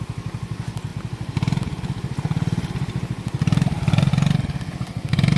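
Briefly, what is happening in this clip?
Motorbike engine running at low speed with a steady pulsing beat, swelling louder a few times as the throttle or load changes, while the bike rides a steep, rough dirt track.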